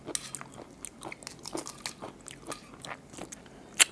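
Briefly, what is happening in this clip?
Close-miked eating sounds of raw blue swimmer crab being eaten by hand: wet chewing, sucking and lip smacks, with many sharp clicks and a few longer, noisier sounds scattered throughout.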